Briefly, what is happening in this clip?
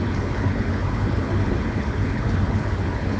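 Steady low household hum and hiss, with a few faint ticks.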